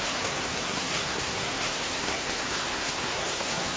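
Felt-tip marker writing on paper: faint, irregular short strokes of the tip scratching across the sheet, mostly from about a second in.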